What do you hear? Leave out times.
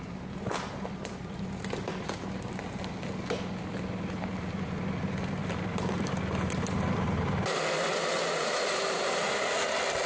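A four-wheel-drive vehicle's engine rumbles as it drives slowly up a dirt forest track, growing louder, with a few sharp clicks.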